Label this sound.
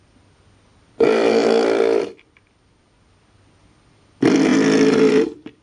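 burp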